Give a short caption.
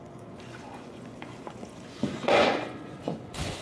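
Chicken pieces scraped off a cutting board into a large pot.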